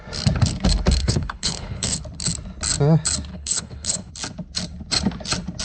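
Hand ratchet with a T30 Torx bit clicking in a quick, even run, about four or five clicks a second, as it undoes the steering-wheel airbag bolts.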